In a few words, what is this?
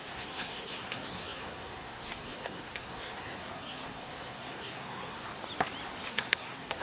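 leaf rustling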